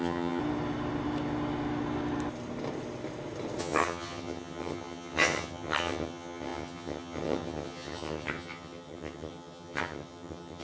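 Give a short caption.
Panasonic microwave oven: a knock, three short keypad beeps.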